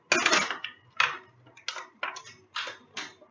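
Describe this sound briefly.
Pen packaging being cut open and handled: scissors snipping, and the clear plastic pen case and card clicking, tapping and rustling against a glass tabletop in irregular sharp clicks, with a few louder clusters.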